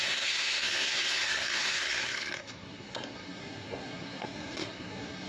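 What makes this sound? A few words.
ratchet wrench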